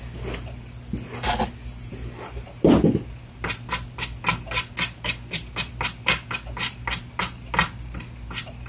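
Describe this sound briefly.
Billiard balls clacking on a pool table.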